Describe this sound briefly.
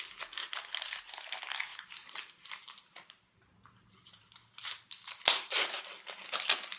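Wrapping paper being crinkled and torn off a present in two bouts.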